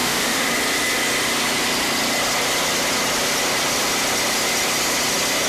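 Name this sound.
snowblower engine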